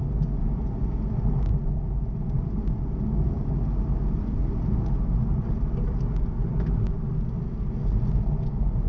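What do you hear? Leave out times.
Car driving along a mountain road, heard from inside the cabin: a steady, low rumble of engine and tyre noise.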